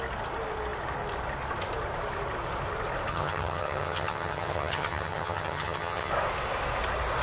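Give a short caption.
Large-scale garden railway train running along the track toward the camera.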